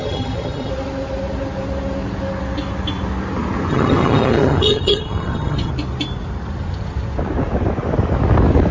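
Small Japanese kei vans and cars driving past close by one after another, their engine and tyre noise swelling as each goes by. A short horn toot sounds about four and a half seconds in.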